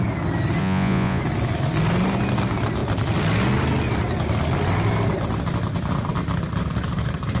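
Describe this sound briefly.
Rebuilt DC Audio Level 1 10-inch subwoofer playing a loud bass track in free air, its bass notes stepping and gliding up and down.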